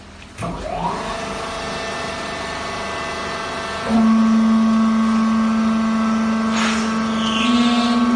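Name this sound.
hydraulic baler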